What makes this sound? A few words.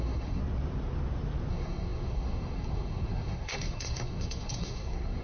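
clicks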